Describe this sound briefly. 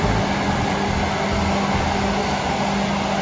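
Multi-spindle CNC milling and drilling machine running as it machines wooden chair and table legs: a loud, steady whirring noise with a constant hum.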